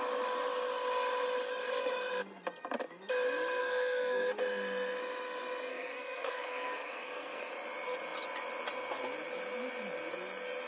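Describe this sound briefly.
Small electric food chopper's motor running with a steady high whine as its blade blends a thick mix of banana, peanut butter and Greek yogurt.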